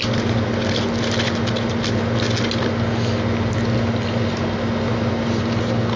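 A steady low electrical hum, with soft chewing, mouth clicks and light handling of fried chicken and a plastic sauce cup over it, mostly in the first three seconds.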